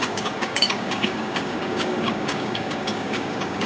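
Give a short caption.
A person chewing a mouthful of yakisoba noodles with menma.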